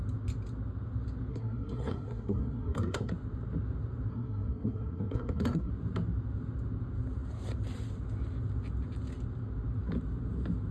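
Scattered light clicks, taps and creaks of hand tools and fittings being worked on an overhead copper pipe where it is adapted to CPVC, with a louder cluster of knocks about five and a half seconds in. A steady low hum runs underneath.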